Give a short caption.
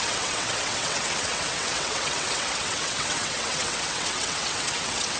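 Steady rain: an even hiss of falling rain with small drop ticks here and there, fairly quiet.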